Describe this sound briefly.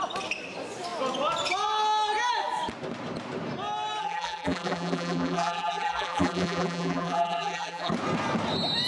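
A handball bouncing and being handled on a sports-hall floor, with brief high shoe squeaks and players' and spectators' shouts and voices echoing in the hall.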